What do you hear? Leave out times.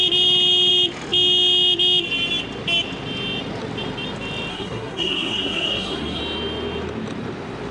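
Vehicle horn in busy city traffic, one steady pitch.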